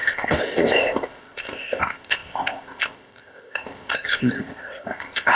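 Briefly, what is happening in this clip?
Eating meatball noodle soup: noodles slurped from a bowl, a fork and spoon clinking against it, and chewing.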